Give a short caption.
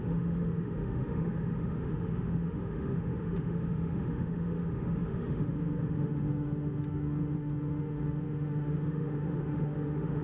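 Airbus A321 cabin noise heard from a window seat over the wing: the IAE V2500 turbofan engines and the airflow make a steady drone with a low hum.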